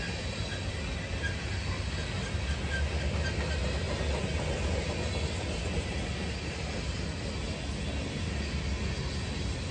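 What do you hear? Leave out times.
Freight cars of a passing mixed freight train (covered hoppers, tank cars, gondolas, boxcars) rolling along the rails: a steady rumble of steel wheels on track.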